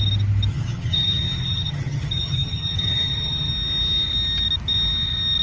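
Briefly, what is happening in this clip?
Handheld metal-detecting pinpointer probing loose soil in a dug hole, giving a steady high-pitched alert tone that breaks off briefly a few times as the probe moves. The tone means metal is close by in the soil.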